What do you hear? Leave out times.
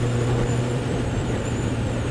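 Sport motorcycle engine heard from on board the bike while riding.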